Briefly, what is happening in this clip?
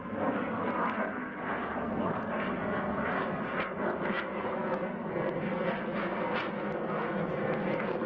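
Lockheed Martin F-22 Raptor's twin F119 turbofan engines: loud, continuous jet noise as it manoeuvres overhead, with bands of tone that slowly glide down and back up in pitch.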